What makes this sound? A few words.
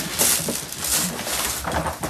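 packaging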